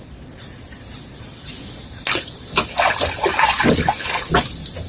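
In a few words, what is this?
boat handling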